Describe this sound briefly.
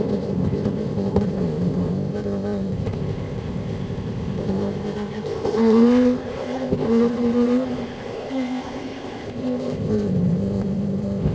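Lexus IS-R race car's engine heard from inside the cabin, running at low, fairly even revs that rise and dip only gently while the car coasts out of gear.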